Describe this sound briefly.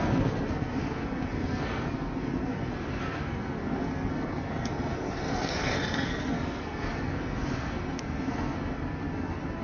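Steady road and engine noise heard from inside the cabin of a moving car.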